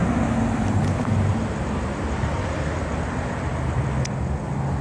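Street traffic noise: a car's tyre and engine noise easing off as it moves away, over a steady hum of distant traffic. A sharp click about three and a half seconds in.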